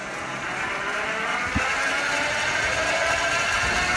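Electric bike's motor whining as the bike speeds up, the whine rising slowly in pitch and growing louder. There is a single sharp click a little under two seconds in.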